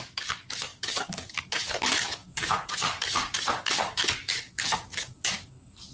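Tarot cards being shuffled by hand: a fast, irregular run of sharp card slaps and flicks, about three or four a second, stopping shortly before the end.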